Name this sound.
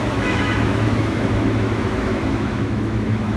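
traffic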